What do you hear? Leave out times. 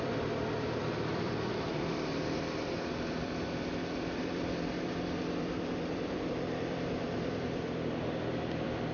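Motorcycle engine running steadily on the move, its pitch rising and falling a little as the revs change, over wind and road noise.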